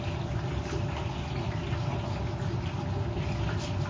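A knife slicing thin pieces of crisp skin from a roast duck, making faint scraping and crackling strokes over a steady rushing background noise.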